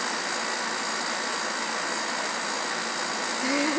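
Steady background hiss with no speech, then a girl's short laugh near the end.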